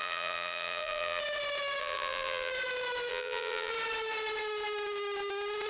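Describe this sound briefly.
Tornado siren sounding a steady wail, boosted so loud that it is heavily distorted.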